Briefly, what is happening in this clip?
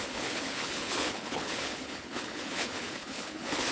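Thin plastic shopping bags crinkling and rustling in irregular bursts as goods are taken out of them and handled.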